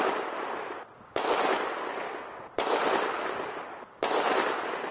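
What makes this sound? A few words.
handgun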